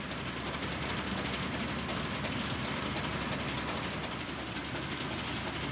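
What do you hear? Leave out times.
1963 Claeys combine harvester at work cutting buckwheat, its engine, cutter bar and threshing machinery running together in a steady, noisy clatter, going smoothly.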